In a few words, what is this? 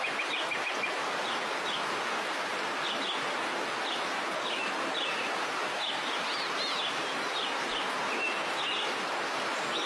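waterfall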